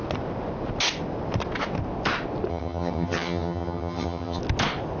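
Nail gun firing staples into OSB board four times, one to one and a half seconds apart, tacking the nesting-box walls together, with a few fainter clicks between the shots.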